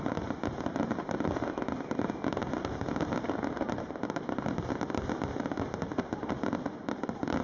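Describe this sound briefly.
Fireworks display.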